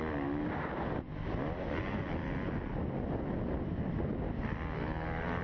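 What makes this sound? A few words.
dirt bike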